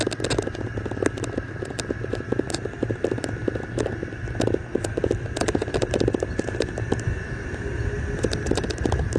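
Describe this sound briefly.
Golf cart driving along a paved road: a steady high whine and low hum, with frequent crackling and rattling clicks over the top.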